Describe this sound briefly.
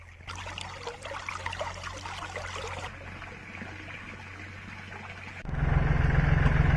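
Shallow stream trickling over stones, faint, over a steady low hum.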